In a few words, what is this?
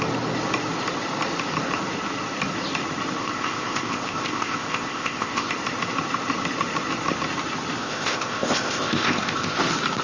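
Stirling engine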